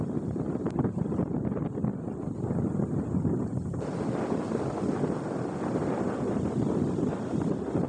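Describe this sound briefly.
Wind buffeting the microphone over the steady wash of breaking surf, a loud, continuous low rumble with no pauses.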